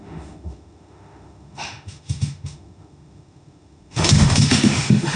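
Mameshiba puppy on a wooden floor: a few faint short sounds at first, then, about three and a half seconds in, much louder close-up sounds of it running toward the camera, paws and claws on the floorboards.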